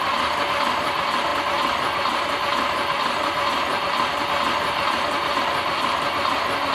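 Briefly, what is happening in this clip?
Starter motor cranking a Jaguar E-type's XK straight-six engine with its spark plugs out.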